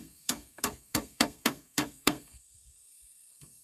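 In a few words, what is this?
hammer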